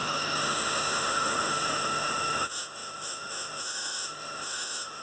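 Steady faint hiss, then from about halfway through, several short spurts of hissing as the rubber tyre valve stem is bent back and forth by hand: air escaping past a leaking, dry-rotted valve stem.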